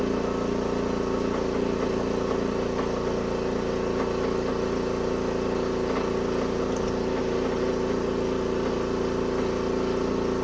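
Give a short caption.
Air compressor running steadily, a constant mechanical hum with no change in pitch or level.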